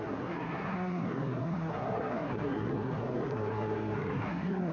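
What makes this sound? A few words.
airplane engine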